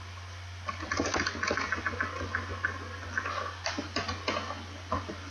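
Typing on a computer keyboard: quick, irregular key clicks starting about a second in, over a steady low hum.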